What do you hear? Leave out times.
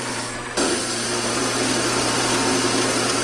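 Benchtop metal lathe running with a cutting tool taking a cut in a spinning metal workpiece: a steady motor hum under dense scraping cutting noise.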